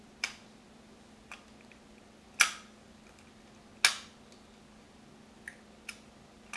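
Sougayilang AFL 10000 spinning reel being handled: a string of sharp mechanical clicks and snaps at irregular intervals, three of them much louder than the rest.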